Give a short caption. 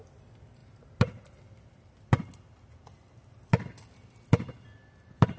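Basketball dribbled on a paved driveway.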